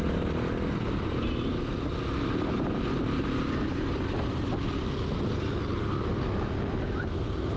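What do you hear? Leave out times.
Yamaha YBR125G's small single-cylinder four-stroke engine running under way, heard from the rider's seat with road and wind noise.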